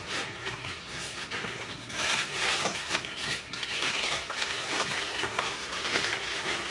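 Close-miked eating: tacos being chewed, mixed with paper taco wrappers and napkins crinkling. It is a dense crackle of small crunches and rustles, busiest about a third of the way in.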